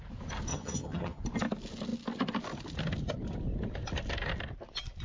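Anchor chain rattling and clanking in irregular runs as it is paid out by hand over a small boat's bow while anchoring.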